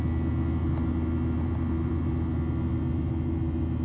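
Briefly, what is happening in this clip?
Steady cabin drone inside a Boeing 737-800 in flight, from its CFM56-7B turbofan engines and the airflow: a loud, unchanging low drone with a faint high whine on top.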